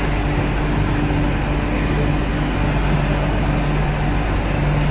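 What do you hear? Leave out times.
Underground MTR station platform ambience: a steady hum from ventilation with a low drone that fades in and out, under the murmur of passengers walking past.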